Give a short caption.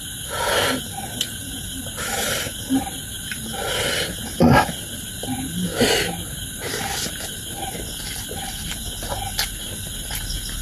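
Close-up eating sounds of a man chewing a mouthful of rice and food, with wet lip-smacking and many short mouth clicks.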